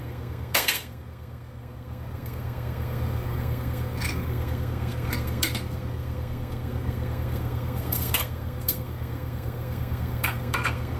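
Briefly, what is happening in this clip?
Scattered metal clicks and clinks from a brake-line flaring tool being worked and handled on a brake line held in a bench vise, over a steady low hum.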